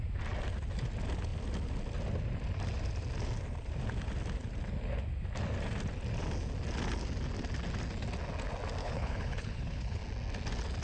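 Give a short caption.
Wind rumbling on the camera microphone over the rattle and knocks of a Cube Stereo 150 TM full-suspension mountain bike riding down a rough trail.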